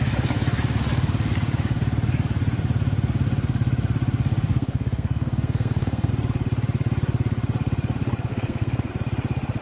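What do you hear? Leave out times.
A vehicle engine running steadily on the move, with a continuous low hum and road noise.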